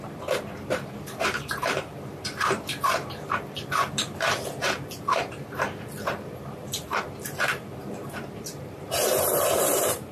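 Close-up eating sounds: a run of short wet chewing and lip-smacking clicks, then a loud slurp of noodles lasting about a second near the end.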